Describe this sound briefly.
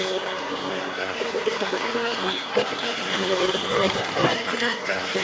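Electric R/C monster trucks of the Tamiya Clod Buster type racing on dirt: a wavering high motor-and-gear whine over gravelly tyre noise.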